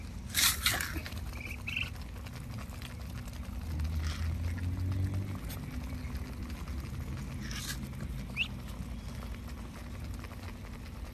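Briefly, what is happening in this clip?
Muscovy ducklings peeping in short, scattered chirps while they and the adult Muscovy ducks peck feed off concrete, bills tapping the ground in sharp clicks now and then.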